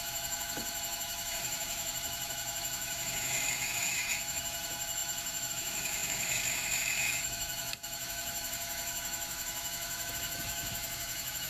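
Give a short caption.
Small cue-tip lathe motor running steadily.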